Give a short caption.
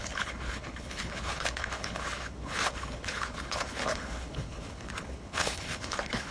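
Paper cards and scraps being rummaged through in a plastic tub: quiet crinkling and rustling with scattered light clicks and taps.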